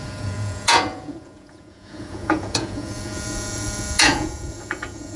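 Burner controls on a Blackstone propane griddle being worked to light the burners: two loud, sharp igniter clicks about three seconds apart, with a few fainter clicks between and after.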